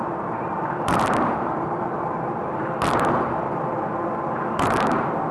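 5-ton hydraulic open-die forging hammer striking a red-hot steel billet: three heavy blows about two seconds apart, each with a brief ring. Under them runs the steady noise of the running machine.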